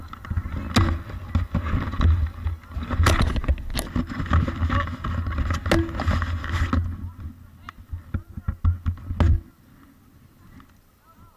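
Low rumbling and sharp knocks on a body-mounted action camera's microphone, from wind and the rider's movement in snow gear. It stops suddenly about nine seconds in, leaving faint rustling.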